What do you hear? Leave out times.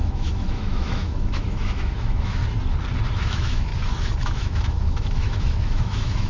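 A rag wiping down a work counter with mineral spirits: irregular rubbing and scrubbing strokes over a steady low hum with a faint high tone.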